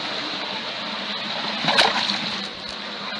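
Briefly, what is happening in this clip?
Running water of a shallow rocky stream, a steady rush.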